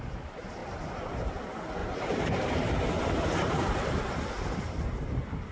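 Small sea wave washing in on the beach: the hiss of the surf swells over a couple of seconds, is loudest around the middle, then fades away.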